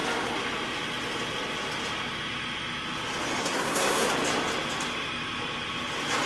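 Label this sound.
machinery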